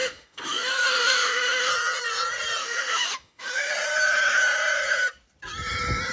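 Farm animals calling in long, wavering pitched cries, cut off abruptly three times, about a half, three and a half and five and a half seconds in.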